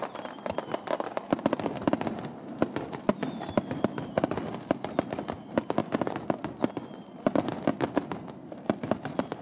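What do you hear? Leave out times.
Aerial fireworks display: a dense, continuous barrage of bangs and crackling from bursting shells, with a few whistles falling in pitch.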